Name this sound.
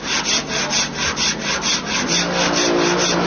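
handsaw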